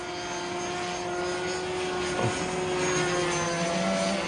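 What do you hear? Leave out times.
RC model aircraft's motor and propeller buzzing steadily in flight, its pitch wavering slightly.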